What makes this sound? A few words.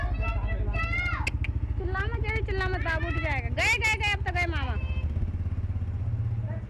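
motorcycle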